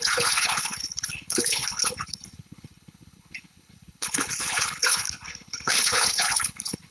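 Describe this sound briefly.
Water splashing and sloshing in a metal pot of live fish as hands move through it, in a series of short bursts.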